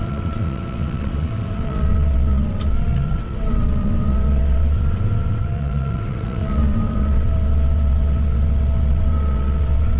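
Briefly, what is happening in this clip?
Volvo EWR150E wheeled excavator at work: its diesel engine running steadily, with a higher whine that wavers slightly up and down, and a few sharp clicks now and then.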